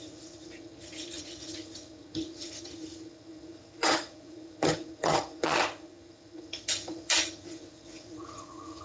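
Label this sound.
dough handling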